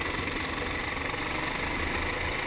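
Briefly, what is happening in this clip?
Four-stroke rental kart engine running at speed, heard onboard with wind noise on the camera.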